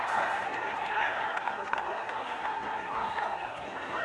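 Several people talking and calling out at once, with no single clear voice: players and spectators around an outdoor football pitch. A steady, indistinct babble of voices.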